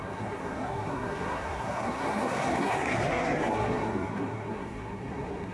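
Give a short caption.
A car passing by on the road.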